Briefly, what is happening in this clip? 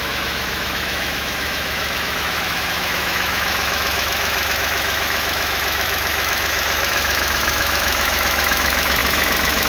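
Ford 333 tractor's engine idling steadily.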